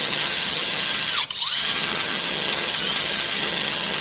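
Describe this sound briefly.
Cordless drill spinning a small wire wheel against rusty steel crate wires, brushing off the rust: a steady motor whine over the hiss of the wire bristles.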